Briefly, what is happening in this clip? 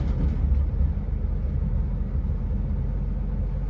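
A vehicle's engine and road noise heard from inside the cab while driving at steady speed on a highway, a continuous low drone.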